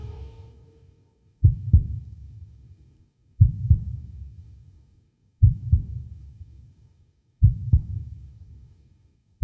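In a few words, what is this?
thump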